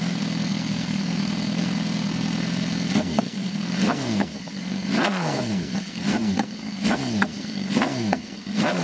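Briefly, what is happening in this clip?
2015 BMW S1000RR's inline-four engine through an SC-Project slip-on exhaust, revved while standing.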